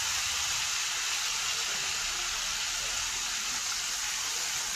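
Shrimp frying in a pan of hot oil, a steady sizzle.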